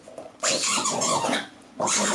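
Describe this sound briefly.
Boston terrier playing with a toy ball, its sounds coming in several short bursts with brief pauses between.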